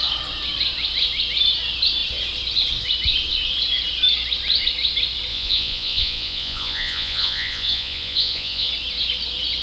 Early morning, Birdsong, Chicken sounds, Dogs barking, at the Hostel